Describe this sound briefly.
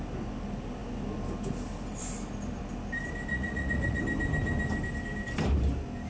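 Docklands Light Railway train standing at a platform.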